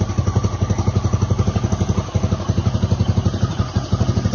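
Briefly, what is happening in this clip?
Suzuki DR 800 Big's 779 cc single-cylinder engine idling steadily with an even, rapid thump.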